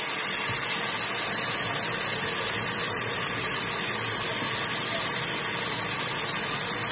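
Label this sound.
faucet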